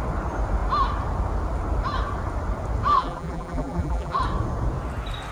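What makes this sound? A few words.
crow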